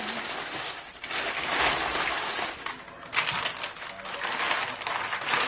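A thin plastic shopping bag and packaged candy bags rustling and crinkling as they are handled and pulled out, in uneven bursts with short pauses.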